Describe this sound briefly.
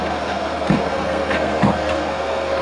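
Foxweld Korund 220 welding inverter running on its trial start, its cooling fan blowing steadily with a constant mid-pitched whine. A few light clicks and taps come through it.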